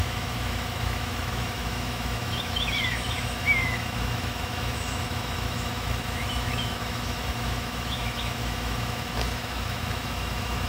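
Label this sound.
birds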